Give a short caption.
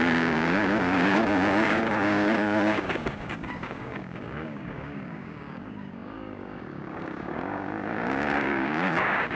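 Dirt-bike engine heard from on board, revving hard in repeated surges and backing off between them, its pitch climbing and falling each time.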